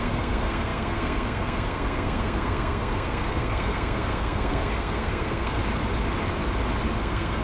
Hirtenstraße, München, Deutschland - from the balcony, at night, in the street cars are unloaded from a transporter